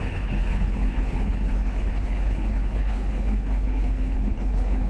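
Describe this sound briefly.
Steady engine and road noise from a vehicle driving along a road, with a strong deep rumble.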